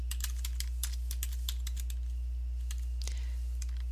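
Typing on a computer keyboard: a run of quick, irregular keystrokes as a short name is typed, with a brief lull a little past halfway. A steady low hum runs underneath.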